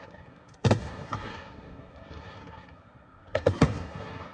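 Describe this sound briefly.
Aerial firework shells bursting.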